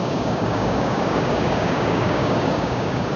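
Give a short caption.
Ocean surf washing up a sandy beach.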